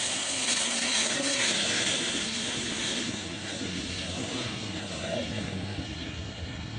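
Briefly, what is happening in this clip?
Gulfstream G550's twin Rolls-Royce BR710 turbofans at takeoff power.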